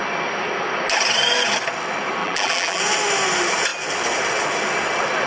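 External handheld starter spinning a Champ Car's turbocharged V8 in two bursts, the first about half a second in and the second, longer one just after, over steady pit-lane engine noise. The car is being started in the pits.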